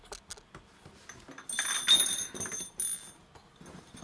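Glass bottles clinking against each other as they are handled in a cardboard box: a few light clicks, then a loud cluster of ringing clinks through the middle.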